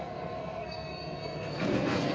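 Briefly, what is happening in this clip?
Union Pacific diesel locomotive running steadily as it slowly moves a string of freight cars while switching.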